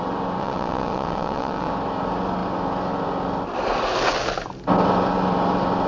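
Unimog diesel engine running steadily. About four seconds in, a loud rush of tumbling stone rubble lasts about a second, then the engine comes back abruptly.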